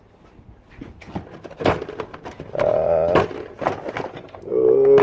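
Several sharp metal clicks and clinks from hand tools being handled on an engine, with two short, wavering, voice-like pitched sounds, each under a second, one in the middle and one near the end.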